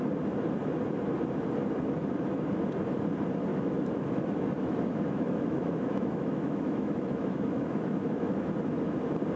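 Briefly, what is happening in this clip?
Airbus A321's jet engines spooling up to takeoff thrust, heard from inside the cabin.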